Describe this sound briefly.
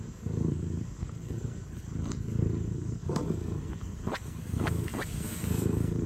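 British shorthair cat purring close up.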